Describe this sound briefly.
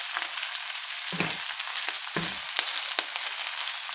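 Chinese cabbage, carrots, sausage and meatballs sizzling in a stone-coated frying pan as a spatula stirs and turns them, with frequent short knocks and scrapes of the spatula against the pan over a steady hiss.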